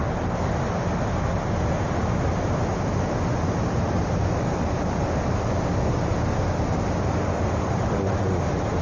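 Fast river current rushing over a riffle: a steady, unbroken noise of churning water.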